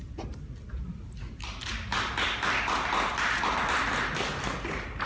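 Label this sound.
applause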